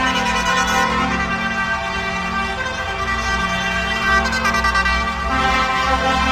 Sound effects > Other
Tractor Horns
Tractors' horns at a farmer's protest in Oxford, UK. One of them plays a tune. A crossing beep is briefly heard at the start of the clip. Recorded on an iPhone 12 Pro.
horn, noise, protest